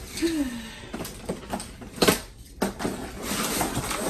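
Cardboard flaps of a mattress shipping box being handled and lifted: a series of short knocks and scrapes, the loudest a little past halfway.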